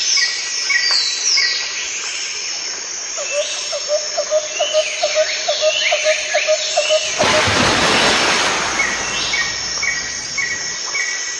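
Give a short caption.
Birds chirping in repeated short calls, with quick falling whistles and evenly spaced chirp series.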